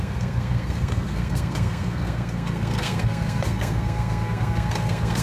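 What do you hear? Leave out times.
Miniature ride train under way, its engine running with a steady low hum and scattered light clicks.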